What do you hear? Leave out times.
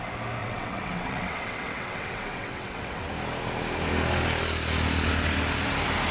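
A motor vehicle passing by.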